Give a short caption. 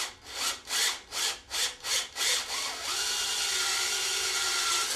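Cordless drill boring out the stripped stud hole in an air-cooled VW engine's magnesium crankcase, enlarging it to be tapped for an oversized 8 mm stud.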